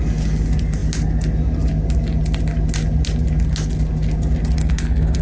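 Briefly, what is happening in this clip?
Budgerigar cracking and husking seeds from a hand: a continuous, irregular patter of tiny crisp clicks, faint over a steady low hum.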